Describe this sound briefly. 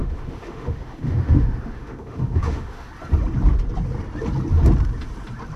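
Wind buffeting the microphone in uneven low gusts aboard a small boat lying at anchor, with no engine running and a few light clicks.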